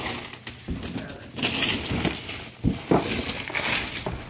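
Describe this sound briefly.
Paper gift bag crinkling and rustling in irregular bursts as a hand rummages inside it, with a few sharp crackles.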